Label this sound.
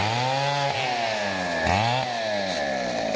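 chainsaw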